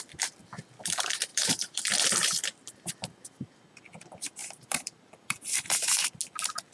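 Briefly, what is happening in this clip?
A trading card slid into a clear plastic sleeve and a rigid plastic top loader by hand.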